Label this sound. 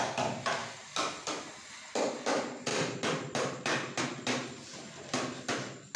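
toy tricycle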